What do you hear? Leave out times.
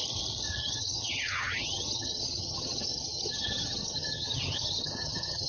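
Small creek trickling and splashing over a low step of rocks into a shallow pool, steady throughout. The sound has a warbling interference running through it.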